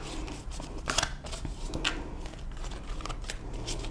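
Tarot cards being shuffled and handled, with a few short crisp snaps as the cards are flicked and slid against each other.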